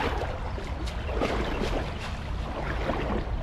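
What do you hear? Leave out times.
Shallow river water splashing and sloshing in several irregular surges.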